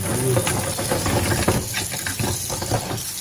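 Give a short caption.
Kitchen tap running into a stainless-steel sink over a pile of mussels being rinsed clean of sand and dirt.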